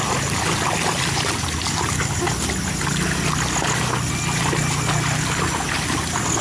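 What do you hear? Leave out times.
A water buffalo and a person wading through a flooded, muddy rice paddy: irregular sloshing and splashing of hooves and feet in shallow water.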